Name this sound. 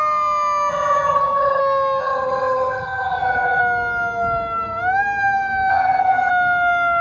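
siren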